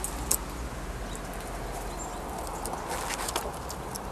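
Light clicks, taps and scratches of a Eurasian red squirrel moving about and feeding on a balcony railing and windowsill, with one sharp click about half a second in and a quick cluster of taps about three seconds in, over a steady outdoor hiss.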